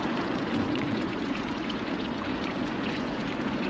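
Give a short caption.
Water from the spouts of a stone fountain splashing steadily into its basin.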